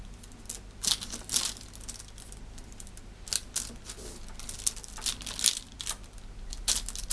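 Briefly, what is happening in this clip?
A small blade chopping segments off a roll of striped epoxy putty, tapping down on a paper-covered wooden table in irregular sharp clicks.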